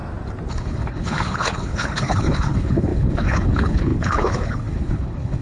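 Clear rubber-mesh landing net dipped into lake water and lifted out, with splashing and water sloshing through the mesh as a fish is let go, in two spells, the second near the end. A low wind rumble on the microphone underneath.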